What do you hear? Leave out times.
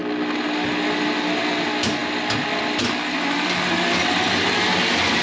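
Motor of a power drain snake clearing a grease-clogged kitchen sink drain line. It starts and stops in short bursts.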